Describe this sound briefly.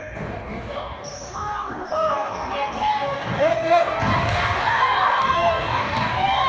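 Basketball game in a gym: the ball bouncing on the hardwood floor while players and spectators call out, echoing in the large hall.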